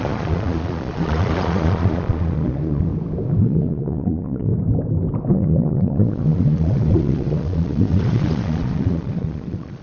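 Ocean water rushing and washing like surf, with a steady low rumble. For about two and a half seconds in the middle the sound goes dull and muffled, like a waterproof camera dipping below the surface among bubbles, then opens out into full rushing water again.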